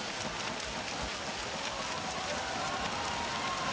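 Steady noise of poolside spectators cheering during a freestyle race, mixed with the splashing of swimmers.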